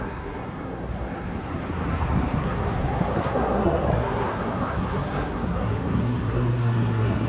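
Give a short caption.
Steady street traffic noise, a rumble and hiss that swells and fades several times as vehicles pass.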